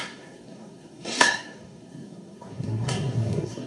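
A serving spoon clinking against ceramic serving bowls and a plate as food is dished out, with one sharp ringing clink about one and a half seconds in. A low rumbling sound follows for about a second near the end.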